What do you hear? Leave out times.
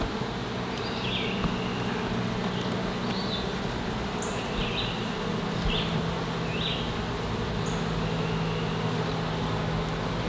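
Honeybees buzzing around an opened hive, a steady low hum.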